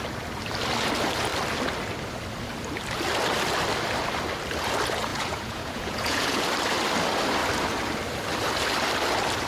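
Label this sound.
water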